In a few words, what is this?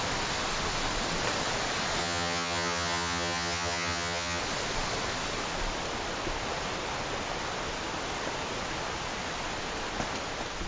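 rushing noise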